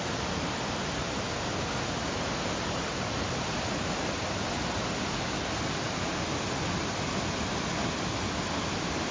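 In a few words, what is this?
stream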